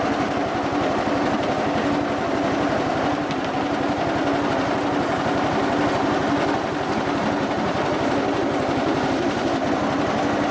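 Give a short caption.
Small petrol engine running steadily at constant speed, driving a soybean dehulling machine as soaked soybeans are fed through it, with water splashing from a spray pipe onto the hopper.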